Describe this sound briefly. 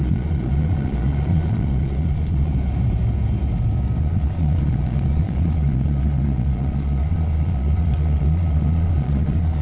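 Cabin noise of a Fokker 100 airliner taxiing after landing: a steady low rumble from its rear-mounted Rolls-Royce Tay turbofans at taxi power.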